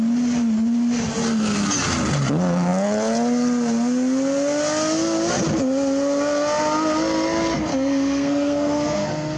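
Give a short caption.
Rally car engine, a white BMW 3 Series, revving hard.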